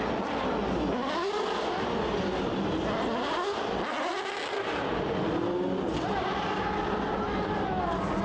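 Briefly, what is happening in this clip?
Open-wheel single-seater race cars passing one after another at racing speed, their engines climbing in pitch through gear after gear, with several cars often heard at once.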